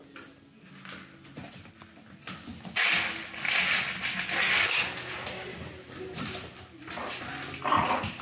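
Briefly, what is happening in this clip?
Irregular scuffling, clicks and rustles of puppies moving about a playpen floor.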